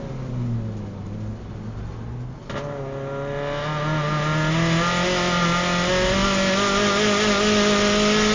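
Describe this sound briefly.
Audi TT Cup race car's engine heard from inside the cabin, running at high revs under full throttle.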